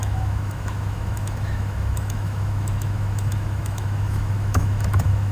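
Scattered light computer-keyboard keystrokes, with two louder clicks a little past four and a half seconds in, over a low steady hum.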